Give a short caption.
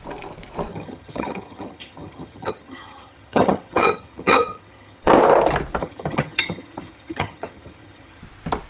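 Metal tools and mini tire changer parts clinking and knocking as they are handled.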